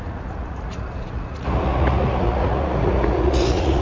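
Highway traffic, with a semi-trailer truck going by on the road; the road noise swells up about halfway through and stays loud, with a steady hum joining near the end.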